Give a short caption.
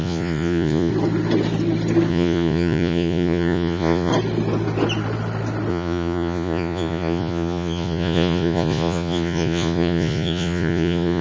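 Kobelco mini excavator's diesel engine running at a steady, even hum, with scattered faint clicks and knocks over it.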